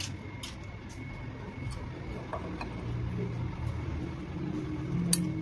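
Low, steady engine-like rumble from an unseen motor, growing a little louder about halfway through, with a few light clicks, one sharper click near the end.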